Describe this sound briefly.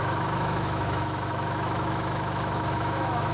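Old crane's engine idling steadily while it lowers a load.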